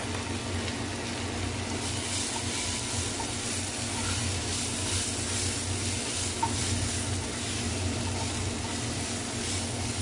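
Chopped onions, green chillies and ginger-garlic paste sizzling steadily in oil in a frying pan, stirred with a spatula that scrapes softly across the pan. One short sharp click near the end.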